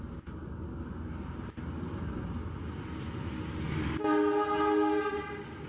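Diesel locomotive running as it approaches, hauling a passenger train. About four seconds in, its horn sounds one blast of several tones at once, lasting about a second and a half.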